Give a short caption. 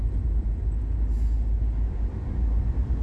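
Steady low rumble of a car's engine and tyres on the road, heard from inside the moving car's cabin.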